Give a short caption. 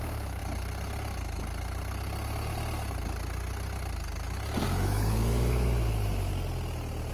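Swaraj 843 tractor's diesel engine running.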